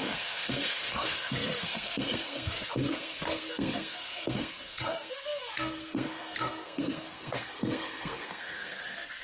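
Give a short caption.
Bullfrog curry sizzling in a pan while it is stirred, with frequent clicks and knocks of the stirring utensil against the pan.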